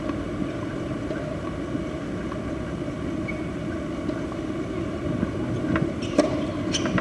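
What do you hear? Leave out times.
Steady outdoor background noise between points of a tennis match.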